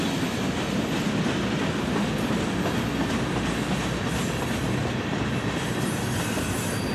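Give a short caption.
Freight train cars (tank cars, covered hoppers and gondolas) rolling steadily past at trackside: the rumble and clatter of steel wheels on rail joints.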